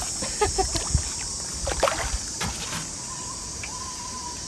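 Light splashing and a few sharp clicks in the first three seconds as a hooked fish is played at the water's surface, over a steady high-pitched insect buzz.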